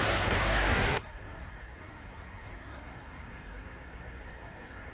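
A shallow stream rushing over stones, loud for about a second before cutting off abruptly, followed by a quieter steady outdoor hiss.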